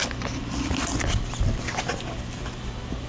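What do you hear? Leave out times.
Thin plastic penny sleeves crinkling as trading cards are handled and slid into them, in a run of short, irregular crackles and small clicks.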